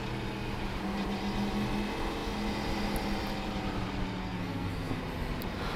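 Yamaha MT-10 SP's crossplane inline-four engine running at a steady pace while riding, its note holding level without revving up or down.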